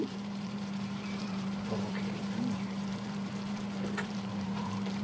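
A steady low mechanical hum with a faint rushing noise under it, with a sharp knock at the start as a plate is set down, and a few light clicks of dishes.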